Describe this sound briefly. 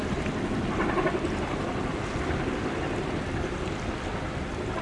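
Wind buffeting the microphone over the wash of waves, with a faint steady low hum underneath.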